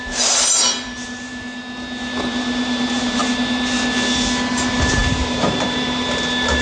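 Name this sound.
cut-off tool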